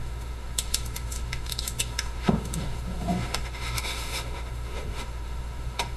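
Canned tomatoes squishing and plopping out of a tin can into a soup pot, with small clicks and a few sharper knocks of the can against the pot near the end.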